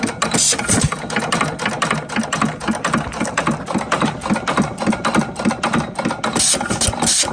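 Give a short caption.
1 1/2 HP Stover KE hit-and-miss engine running unloaded.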